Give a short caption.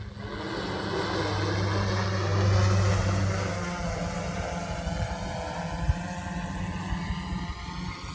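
Blade 350 QX quadcopter's propellers buzzing as it flies itself back and descends in return-to-home mode.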